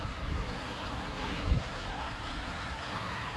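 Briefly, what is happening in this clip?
Wind rumbling on the microphone over small sea waves washing on a beach.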